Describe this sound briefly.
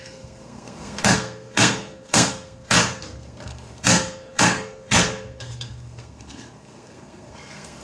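Hand hammer forging red-hot steel on an anvil.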